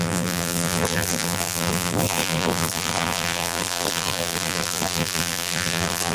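Brown kraft paper crinkling and rustling as hands unfold and pull open a paper-wrapped package, getting louder about halfway through.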